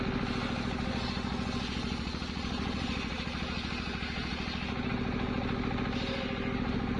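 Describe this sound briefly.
Engine of a mobile circular sawmill running steadily, belt-driving a large spinning circular saw blade.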